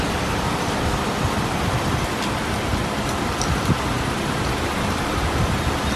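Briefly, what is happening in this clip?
A police SUV's engine running as it pulls away and drives off across a parking lot, over steady outdoor background noise.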